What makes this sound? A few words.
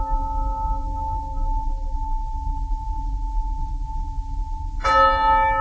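bell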